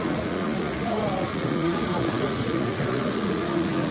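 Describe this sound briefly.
Indistinct chatter of people in a large hall over the running of model trains on the layouts.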